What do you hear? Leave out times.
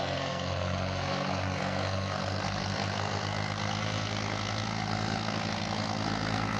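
Diesel tractor engines running steadily under heavy load while pulling harrows through ploughed soil.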